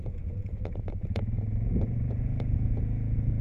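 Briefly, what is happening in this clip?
ATV engine working under load while dragging a moose carcass through brush.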